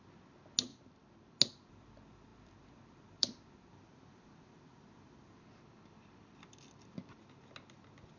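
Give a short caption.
Scattered sharp clicks and taps of hard plastic and metal as a plastic wall switch is wired and handled, with a screwdriver at its terminal screws.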